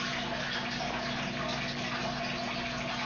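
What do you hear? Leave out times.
Steady trickle of water with a low, even electric hum, from a fish tank's filter running.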